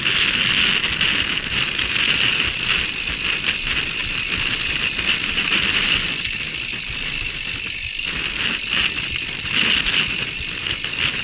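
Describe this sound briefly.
Mountain bike riding over a rutted dirt track: knobby tyres crunching on dry dirt, and the bike's parts rattling steadily over the bumps.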